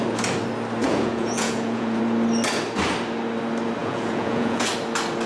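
Semi-automatic gangway bellows on a Meitetsu 2000-series μSKY train extending between two coupled cars: a run of knocks and clacks with a rustling spell about half a second in, over a steady low hum.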